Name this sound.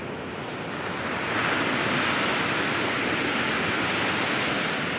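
surf and wind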